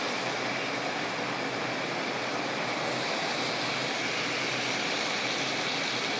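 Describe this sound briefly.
Soy-marinated salmon fillets sizzling steadily in a nonstick frying pan over high heat.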